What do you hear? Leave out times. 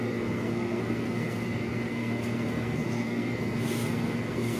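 Steady mechanical hum of an underground subway platform: a low drone with a few constant whining tones over it, and no train yet in the station.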